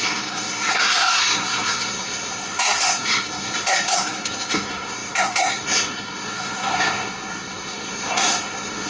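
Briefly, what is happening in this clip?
Kitchen clatter: metal utensils and dishes clinking and knocking at irregular moments, some strikes ringing briefly, over a steady low hum.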